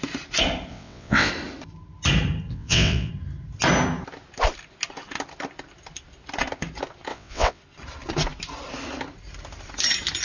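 Scattered sharp metal clicks and knocks as a spring-steel hitch pin clip is handled and pushed into the hole of a tractor three-point-hitch lower-link pin, with a short metallic rattle near the end.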